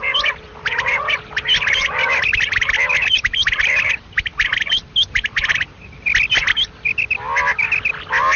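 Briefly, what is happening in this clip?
Quails calling without a break: many overlapping, rapidly repeated chirping and squawking notes, with sharp clicks scattered throughout.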